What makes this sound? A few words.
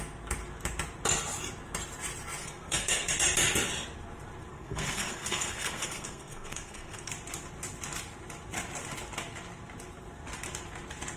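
spoon and saucepan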